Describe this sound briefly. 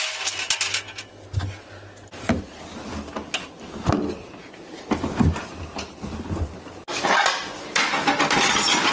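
Crockery and cutlery clinking and clattering in a stainless-steel kitchen sink as dirty mugs, knives and spoons are handled, in a long run of separate knocks and clinks.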